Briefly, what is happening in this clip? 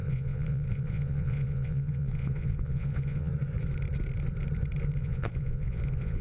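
Steady moving-vehicle noise: a constant low drone with wind and road rush on the microphone, holding an even pace.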